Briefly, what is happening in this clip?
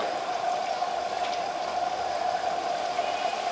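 LG WD12596 11 kg front-loading washing machine running a rinse: water sloshing and splashing in the drum over a steady, even hum, with small scattered ticks.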